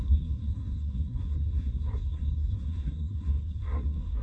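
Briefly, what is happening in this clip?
Newborn puppies suckling at their mother's teats: a few soft, wet smacking clicks over a steady low rumble.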